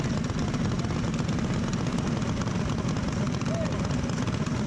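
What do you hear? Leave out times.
Racing go-kart's single-cylinder Predator 212 engine running at steady low revs, unbroken and at an even level, during a yellow-flag caution.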